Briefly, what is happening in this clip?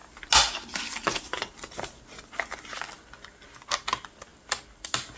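Paper and clear plastic binder pockets rustling and crinkling as they are handled and leafed through, with scattered sharp clicks and taps.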